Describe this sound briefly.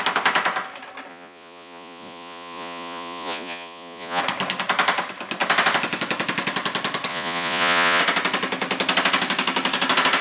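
Yoder power hammer running, its dies pounding a sheet-metal fender panel in rapid, continuous strokes as the panel is shrunk.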